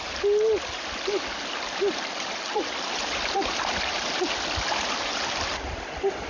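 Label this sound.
animal call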